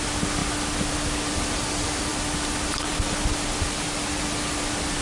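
CNC router spindle running a 3/8-inch compression spiral bit through a sheet, routing a dado: a steady noisy hiss with a steady hum under it. A brief click about three seconds in.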